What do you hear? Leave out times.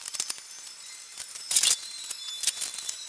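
Hand saw cutting through a thick wooden post clamped to a workbench, in long back-and-forth strokes.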